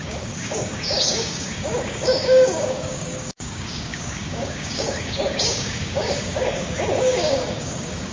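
Barred owl hooting in a rapid run of calls. The sound cuts out for an instant about three and a half seconds in, then the hooting resumes.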